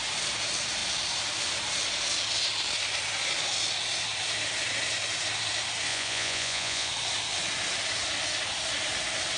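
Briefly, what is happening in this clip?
Semi-automatic gum tape slitting and rewinding machine running at speed: a steady, even hiss and whir of clear tape unwinding from the jumbo roll and winding onto the rolls on its two rewind shafts, over a low motor hum.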